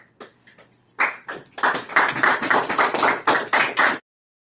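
Hands clapping: a few light taps, then from about a second in a fast, loud run of claps, about five a second, that stops abruptly near the end.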